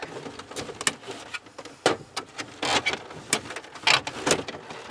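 Hard plastic center console of a 1996 Ford Mustang being worked loose and lifted out, giving an irregular run of scrapes, clicks and knocks of plastic on plastic, louder in the second half.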